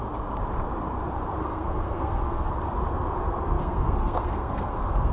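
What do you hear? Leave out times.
Wind buffeting the microphone: a steady low rumble.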